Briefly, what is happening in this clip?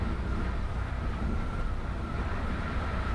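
Volvo B8R bus driving along the highway: a loud, steady low rumble with a thin, high whine held throughout.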